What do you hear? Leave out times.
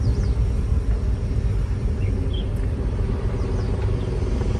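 Steady low outdoor background rumble with no clear single source, with a few faint, brief high chirps scattered through it.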